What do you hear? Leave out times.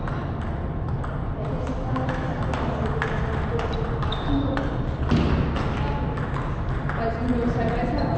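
Table tennis balls clicking irregularly off paddles and tables during rallies at several tables at once.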